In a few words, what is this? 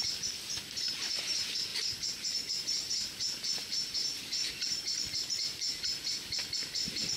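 insect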